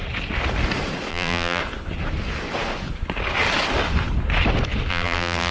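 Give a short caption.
Wind noise on the microphone of a skier moving fast.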